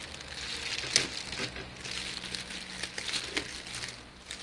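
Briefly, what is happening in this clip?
Clear plastic wrapping crinkling and rustling as hands handle it, with a few sharp knocks.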